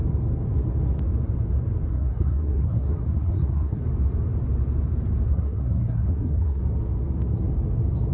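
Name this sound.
vehicle interior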